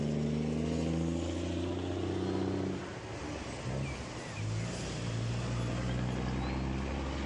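Large tour coach's diesel engine revving as it pulls away. Its pitch climbs for about three seconds, falls back, then holds steady.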